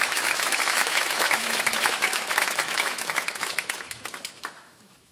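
Audience applauding, a dense patter of many hands clapping that dies away about four and a half seconds in.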